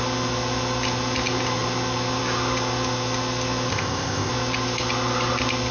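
Low steady electrical hum, with a handful of faint light clicks and taps as the tip of a contact-cleaner applicator is worked against the switch contacts on a cassette player's circuit board.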